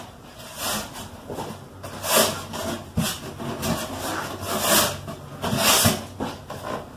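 A series of short hissing noises, about one every second or so, with a few light handling sounds between them.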